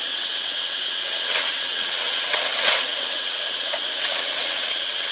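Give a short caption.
Steady insect drone.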